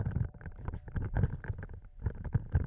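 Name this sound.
cardboard box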